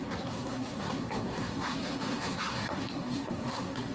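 Hands kneading and pressing a small lump of pastry dough on a floured wooden cutting board: faint soft rubbing with a few light taps.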